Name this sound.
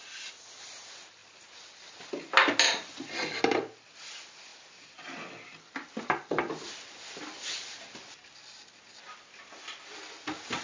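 hammer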